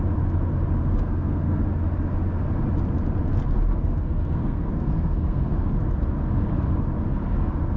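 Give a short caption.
Car driving at a steady speed: a constant low engine and road drone with a faint steady whine above it.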